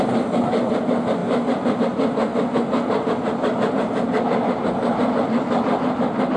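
BR Standard Class 4MT steam locomotive 75078 working a train of coaches away, its exhaust beating in a steady rhythm about four times a second over the rumble of the passing coaches, growing a little fainter toward the end.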